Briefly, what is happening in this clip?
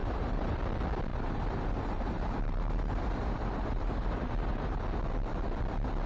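Loud, steady wind noise buffeting the camera's microphone, the rush of air past a hang glider in flight.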